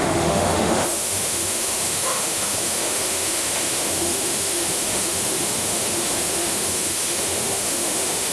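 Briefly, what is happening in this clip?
Steady hiss of a gas burner under a large aluminium pot of boiling, spiced water.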